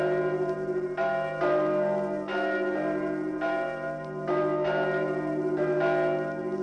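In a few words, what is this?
church bell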